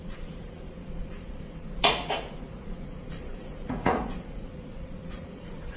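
A stemmed wine glass set down on a glass tabletop with a sharp clink, then a second clink about two seconds later. Near the end, water begins to pour from a glass pitcher into the glass, while a faint tick sounds about once a second.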